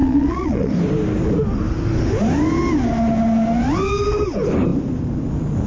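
Armattan Badger 5-inch FPV freestyle quadcopter, with iFlight Xing 2450kv motors on a 4S battery spinning HQProp Ethix S5 props, heard from its own onboard camera: the motors' whine climbs and drops sharply with the throttle. It falls away about half a second in and again about four and a half seconds in, and climbs again near the end, over rushing wind noise on the microphone.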